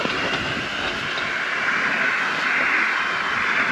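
Gas burner of a portable Skotti cartridge grill running with a steady hiss.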